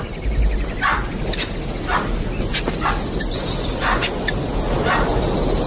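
Wild animal alarm calls from an impala and baboon group that has spotted a stalking lion: short, sharp calls repeated roughly once a second, over a faint steady insect drone.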